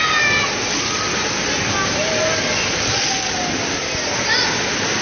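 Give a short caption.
Steady rush of water-play fountains spraying and splashing.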